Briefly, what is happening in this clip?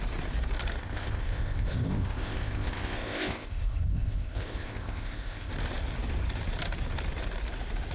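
Specialized Demo 8 downhill mountain bike ridden fast down a dirt trail: a steady rush of tyre noise on dirt and gravel with a low rumble, and scattered sharp knocks and rattles as the bike hits bumps and rocks.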